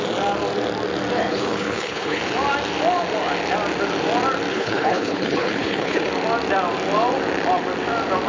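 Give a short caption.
Several Bandolero race cars' small engines running at speed around the oval, a continuous steady drone with no single sharp event.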